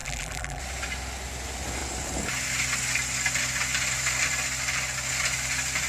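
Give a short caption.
Diesel engines of CSX rail maintenance-of-way machines running.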